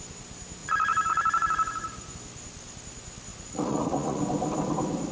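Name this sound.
telephone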